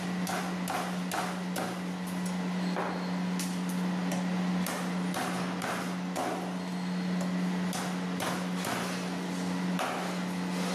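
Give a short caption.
Cleaver chopping frozen fish fillets on a wooden cutting board.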